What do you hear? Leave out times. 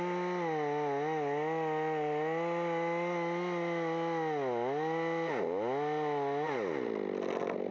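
Chainsaw cutting through a blue gum trunk.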